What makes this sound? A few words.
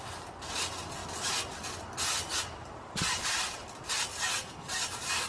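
trampoline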